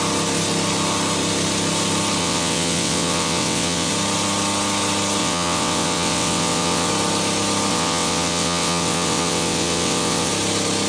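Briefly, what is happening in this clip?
Four-insert R-type milling cutter at 1,500 rpm on a Hwacheon HiREX-4000 machining center, semi-rough cutting a helical ball-screw groove in SM45C carbon steel. It makes a steady, even whine of several pitched tones over a hiss.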